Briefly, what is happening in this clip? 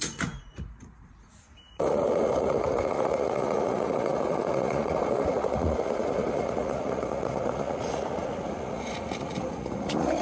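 A few light knocks and clicks.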